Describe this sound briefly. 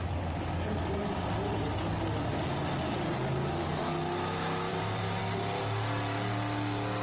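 Ford pulling truck's engine at full throttle, dragging a weight-transfer sled down the pulling track.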